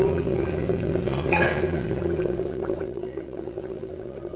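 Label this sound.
sound installation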